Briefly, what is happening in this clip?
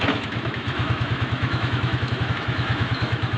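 Motorcycle engine running steadily while riding, heard from on the bike.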